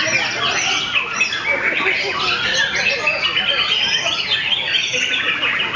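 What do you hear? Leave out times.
White-rumped shamas singing without pause in a songbird contest, several birds overlapping in a dense stream of loud whistles, trills and chattering phrases.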